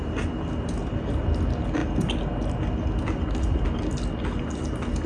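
Close-up eating sounds: chewing with irregular wet mouth clicks, while fingers gather rice and curry on a steel plate.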